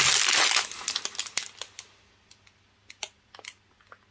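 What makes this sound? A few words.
plastic packaging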